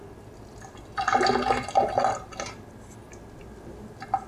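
Just-boiled water poured over a salmon fillet on a cedar plank, splashing into a stainless steel sink. It is loudest for about a second and a half, starting about a second in.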